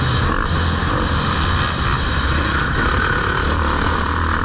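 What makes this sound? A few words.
motorcycle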